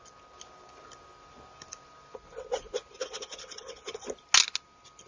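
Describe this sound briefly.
Screwdrivers clicking and scraping against the aluminium housing of a Makita UT2221 power mixer as its carbon-brush caps are worked loose: many small taps and clicks.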